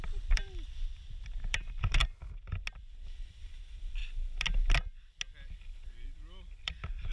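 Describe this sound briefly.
Wind buffeting the camera microphone as a tandem paraglider comes in low to land.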